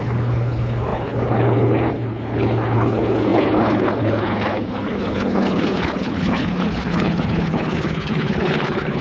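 The twin Wright R-2600 radial engines of a B-25D Mitchell bomber drone as the plane flies past, with the engine note dropping in pitch about halfway through as it goes by.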